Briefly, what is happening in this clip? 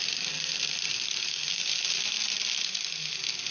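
LEGO Technic Buggy Motor running with its gearbox open, the reduction gears giving a rapid rattling knock over a low motor hum. The knocking comes from the first gear of the reducer, whose teeth are worn almost away.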